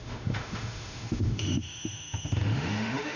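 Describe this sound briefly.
Handling knocks and rustles.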